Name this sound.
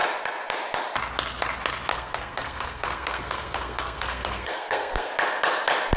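hand clapping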